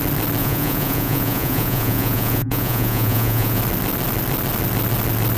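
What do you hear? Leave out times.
Loud, steady noise track: an even hiss-like roar with faint low hum tones that shift slowly. It is presented as an esoteric healing noise.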